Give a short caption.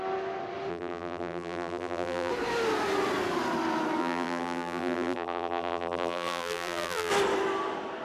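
CART Indy cars' turbocharged V8 engines at racing speed.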